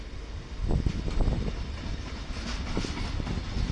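Freight train wagons rolling past on the track: a steady low rumble of wheels on rail, with a few heavy knocks as wheels cross rail joints.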